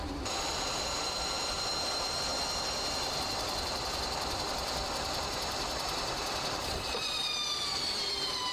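In-cabin sound of a 1969 MGB under way: engine and drivetrain whine holding a steady pitch, then falling from about six and a half seconds in as the car decelerates. A single clonk comes about seven seconds in. This is the deceleration clonk from the Salisbury rear axle's differential that the owner sets out to cure by replacing the differential spacer.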